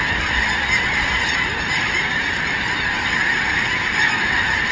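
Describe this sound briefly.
A huge flock of snow geese calling overhead.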